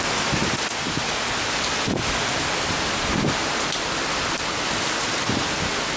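Heavy rain falling steadily on wet paving, with a few sharper, louder taps, the loudest about one and a half seconds in.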